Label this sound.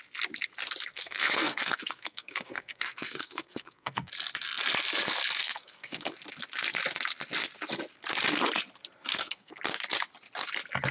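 card pack wrapper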